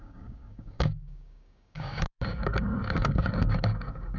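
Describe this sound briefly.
Loud handling noise close to the microphone as gear is put away.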